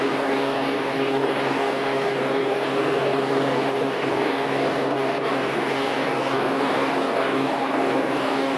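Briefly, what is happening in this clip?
Four Winds 195 Freedom motorboat's engine running steadily while the boat is underway: a constant drone mixed with the rush of water and wind, heard from inside the cabin at the helm.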